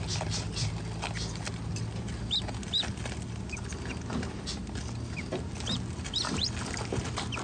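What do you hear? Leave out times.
A brood of ducklings peeping in short, high chirps while they feed, with scattered soft clicks and a steady low hum underneath.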